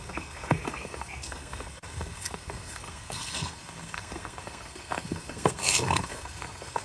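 Cleaver knocking on a wooden chopping block as raw pig liver is sliced, in irregular knocks. About four and a half to five and a half seconds in comes a louder scraping and clatter as the slices are pushed off the block into a plastic basket.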